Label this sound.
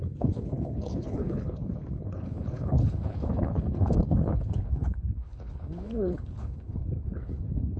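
wind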